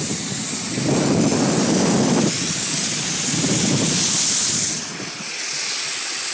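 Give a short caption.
Wind rushing over the microphone and skis hissing on packed snow during a fast downhill ski run, past a snowmaking gun spraying beside the trail.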